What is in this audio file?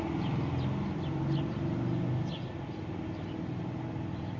Railroad Crossing and Freight Train Passes
Cars and a motorcycle cross track just before the crossbuck begins to clang and a freight train rumbles past for about 5 minutes.
rail, car, traffic, train, crossbuck, freight, motorcycle, clang, railroad, tracks, field-recording